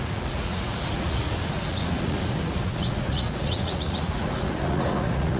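Small birds chirping: scattered short, falling chirps and a quick run of them about two and a half seconds in, over a steady background hiss. Near the end a low rumble of an approaching airplane begins to rise.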